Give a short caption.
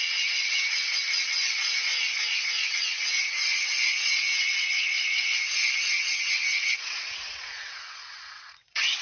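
Hand-held angle grinder grinding a forged steel machete blade, running with a steady high whine.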